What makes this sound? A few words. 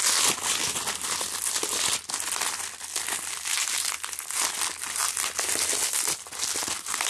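bubble wrap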